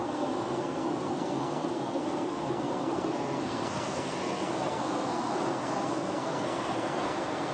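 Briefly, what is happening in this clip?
Steady in-flight cabin noise of a Boeing 737-800 with CFM56-7B engines: the even rush of airflow over the fuselage and the engines' drone.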